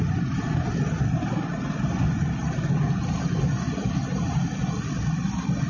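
Steady low rumble of a car driving at speed, heard from inside the cabin: road, tyre and engine noise.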